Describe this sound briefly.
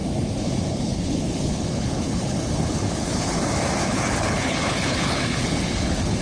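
Big waves breaking on a sandy beach in a rough sea.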